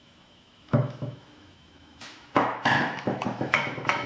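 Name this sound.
screwdriver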